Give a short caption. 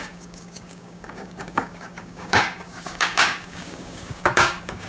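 Plastic clips of an Acer Aspire 5 A515-43 laptop's bottom cover snapping loose one after another as the panel is pried off, about eight sharp clicks at irregular intervals.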